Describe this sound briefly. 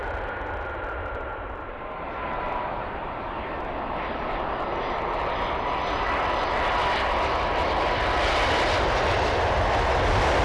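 Jet airliner engines during landing. First a Boeing 777-300ER's GE90 engines just after touchdown.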